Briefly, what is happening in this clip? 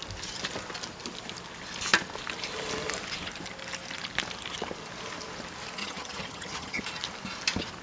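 Three-week-old German shorthaired pointer puppies lapping and slurping milk formula from a shallow metal pan, with their paws splashing in it: an irregular run of small wet smacks and clicks.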